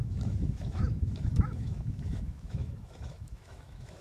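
Tethered goats giving a few short calls over a steady low rumble.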